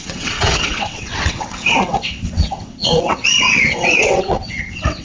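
A chicken clucking a few times, with the rustle and crackle of dry leaves being handled.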